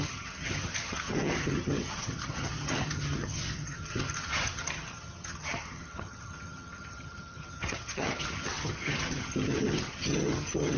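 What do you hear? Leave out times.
Irregular rustling and soft knocks of a handheld phone camera being carried by someone walking on carpet, with light footsteps.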